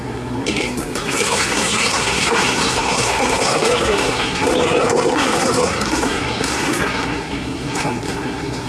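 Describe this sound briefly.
Liquid photographic chemical poured from a plastic gallon jug into a plastic graduated mixing container.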